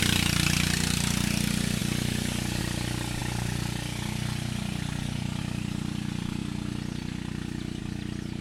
Sound effects > Vehicles
Ghe - Boat
Boat drive by relative's house. Record use Zoom H4n Pro 2025.01.16 10:38
boat, engine, ghe, motor